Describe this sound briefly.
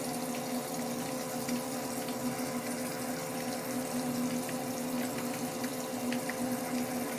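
Bathroom sink faucet running steadily into the basin while hands are washed under it.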